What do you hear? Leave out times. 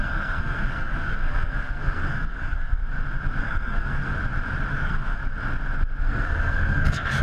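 Yamaha YZF-R125's single-cylinder 125 cc engine running at a steady cruising speed through a road tunnel, mixed with wind on the microphone and road rumble.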